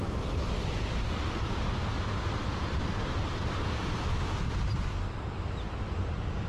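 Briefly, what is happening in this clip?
Ocean surf breaking steadily on the beach, with wind buffeting the microphone in an uneven low rumble.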